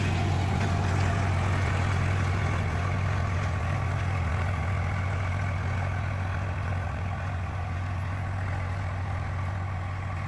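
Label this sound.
tractor engine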